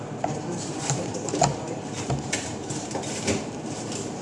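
A few scattered light knocks and clicks of things being handled, over a low background hum.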